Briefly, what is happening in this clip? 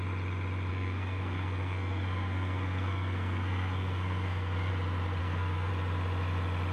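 Fiat 1500 tractor's diesel engine working under steady load, pulling a four-furrow mounted plough through stubble. It makes a constant low drone that grows gradually louder.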